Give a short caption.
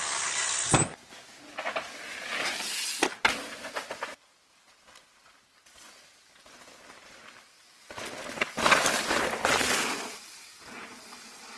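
Enduro mountain bike (Mondraker Dune) ridden hard down a dirt forest trail: tyres rushing and skidding over dirt and dry leaves, with the chain and frame clattering over bumps.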